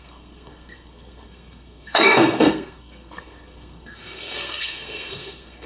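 A dish or bowl set down with a ringing clatter about one and a half seconds in, the loudest sound. A softer hiss follows for about a second and a half.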